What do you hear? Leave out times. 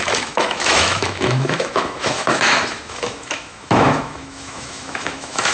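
Thin plastic water bottle crinkling and crackling as it is squeezed during drinking, in irregular clicks.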